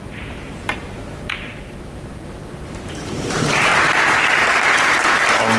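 Two sharp clicks of snooker balls, a cue striking the cue ball and then the cue ball hitting the black, about a second and one and a half seconds in. From about three and a half seconds in, an arena audience applauds loudly as the black goes down.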